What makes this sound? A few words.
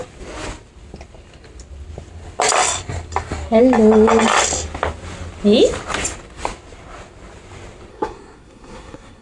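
plastic toy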